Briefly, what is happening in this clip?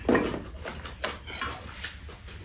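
Eating noises at a meal of glass noodles: chopsticks clicking and scraping against bowls and a pan, with slurping and chewing.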